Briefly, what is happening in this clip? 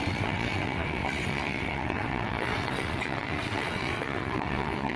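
Pakistan Railways Shalimar Express passenger coaches rolling past on the track, a steady rumble with the clickety-clack of wheels over the rails.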